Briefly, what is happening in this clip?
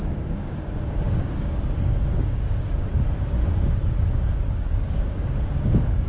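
Steady low rumble of a car driving slowly, heard from inside the cabin, with a faint engine or drivetrain tone that slowly rises and falls as the car speeds up and eases off.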